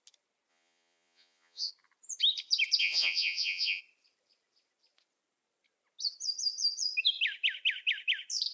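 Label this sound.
bird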